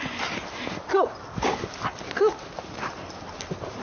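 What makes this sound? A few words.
dog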